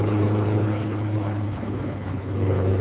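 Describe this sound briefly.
Triumph TR3's four-cylinder engine heard from the cockpit while driving: the revs climb in several long rising runs, drop away, and climb again between stretches of steadier running. A few sharp cracks come where the revs fall.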